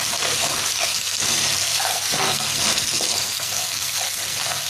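Diced carrots and peas sizzling in hot oil with fried onion in a pan while a slotted spatula stirs them, the steady sizzle broken by a few short scrapes of the spatula against the pan.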